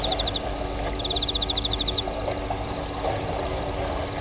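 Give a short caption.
Night chorus of frogs and insects.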